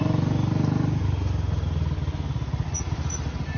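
Motorcycle engine running with a fast, even pulsing beat, heard from on the bike while riding through traffic; it gets gradually quieter about a second in.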